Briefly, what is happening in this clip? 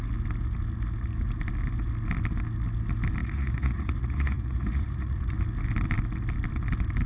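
Polaris RZR side-by-side's engine running steadily under way, a continuous low rumble with little change in speed.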